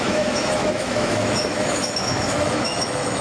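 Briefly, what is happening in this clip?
Railway passenger coaches rolling past on the track, their wheels clattering over the rail joints.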